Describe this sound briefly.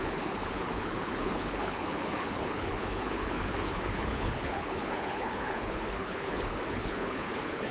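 Steady rushing of a river heard from the hillside above, with wind in the vegetation.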